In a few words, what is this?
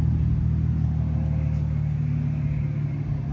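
car engine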